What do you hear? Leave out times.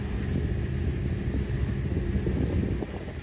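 Engine of a motorized outrigger boat (bangka) running steadily under way, with a constant low drone over wind and water noise.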